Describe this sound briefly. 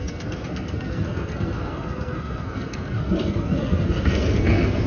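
Street ambience at a signalled pedestrian crossing: the crossing's audio signal ticks rapidly for the walk phase, over passers-by talking and traffic.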